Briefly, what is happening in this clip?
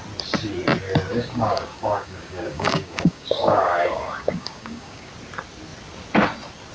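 A person talking quietly in a hushed, whispered voice, in a few short stretches, with scattered sharp clicks and knocks.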